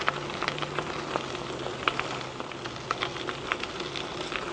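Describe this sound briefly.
Trek 4500 mountain bike tyres rolling over a gravel trail, with a steady crunch and many scattered clicks and pops of small stones.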